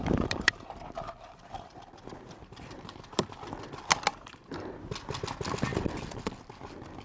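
Scattered sharp pops of paintball markers firing across the field, mixed with the thuds and rustle of a player running and crouching into cover behind a plastic barrel.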